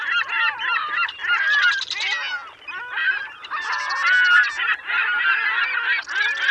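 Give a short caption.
A flock of birds calling.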